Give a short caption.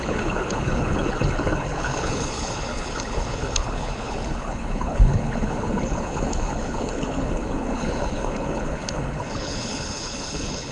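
Underwater sound of a scuba dive recorded through a GoPro housing: a steady muffled water noise.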